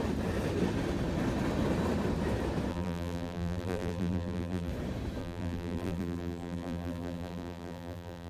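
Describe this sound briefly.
Freight train of high-sided open-top cars rolling past close by, with steady wheel rumble and clickety-clack over the rails.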